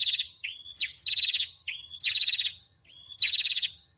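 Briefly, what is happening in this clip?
Caged female tailorbird (prenjak) calling.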